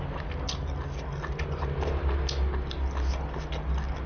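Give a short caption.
A person eating noodle soup close to the microphone: biting and chewing with wet mouth sounds and short sharp clicks, over a steady low hum.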